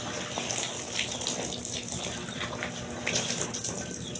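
Water poured from a plastic jug splashing onto a plastic rain suit and running off onto the ground, a steady splashing pour as the suit is tested for waterproofing.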